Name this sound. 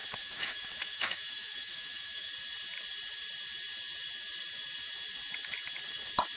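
background hiss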